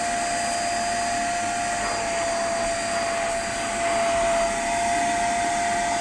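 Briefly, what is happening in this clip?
STARQ 1000-watt wet and dry upholstery vacuum cleaner running steadily with a constant whine, its nozzle sucking across a car's fabric roof lining.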